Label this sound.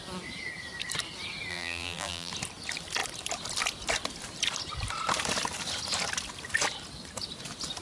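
bird bathing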